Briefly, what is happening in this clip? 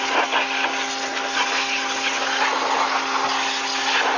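Pressure washer jet spraying water onto a tractor's bodywork and tyres.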